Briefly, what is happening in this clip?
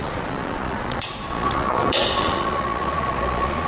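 Vacuum bed of a screen-printing press switched on and running with a steady rushing hum, holding the make-ready sheet in place. Sharp knocks and clunks of the press's metal parts sound over it.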